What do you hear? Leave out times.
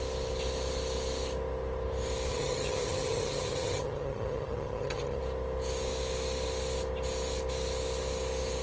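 HVLP paint spray gun hissing in repeated passes, cutting out for short pauses as the trigger is released. A steady hum runs underneath.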